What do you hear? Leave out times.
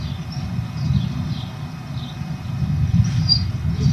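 Small birds chirping in short, scattered high notes, over a low steady rumble of background noise.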